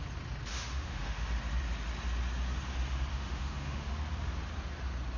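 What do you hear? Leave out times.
Rush-hour traffic: diesel bus and car engines rumbling as vehicles queue and pull away.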